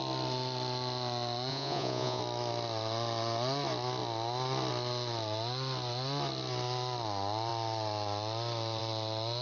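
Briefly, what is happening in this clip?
58cc two-stroke chainsaw with a 20-inch bar running under load while sawing wood. Its engine note rises and falls over and over as it works through the cut.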